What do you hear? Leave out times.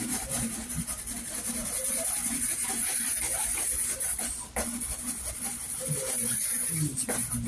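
Pen scratching on sketchbook paper in runs of drawing strokes, faint.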